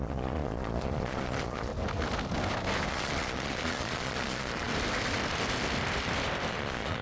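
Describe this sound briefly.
Wind buffeting the microphone.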